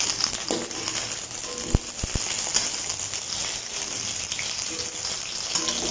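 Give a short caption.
Stuffed small brinjals sizzling as they fry in sesame oil in a kadai over a medium flame. A steel spoon knocks and scrapes against the pan a few times as they are turned.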